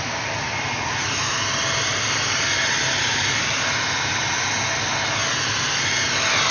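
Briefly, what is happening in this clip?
Handheld hair dryer blowing hot air onto leather to dry a freshly sprayed coat of leather lacquer finish, a steady airy hiss with a motor hum beneath that swells and eases as it is moved over the seat.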